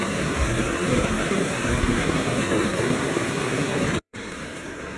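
Mountain creek rushing over boulders in a steady, loud wash of water noise. About four seconds in it cuts off abruptly and gives way to a quieter steady hiss.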